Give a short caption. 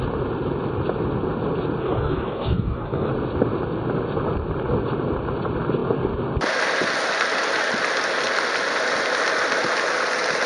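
Wind rumble on the microphone of a moving camera, a steady low noise with no barking.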